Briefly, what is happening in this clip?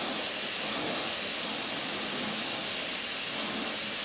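Airbrush spraying paint: a continuous high hiss of compressed air and paint through the nozzle.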